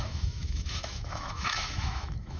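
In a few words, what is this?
shovel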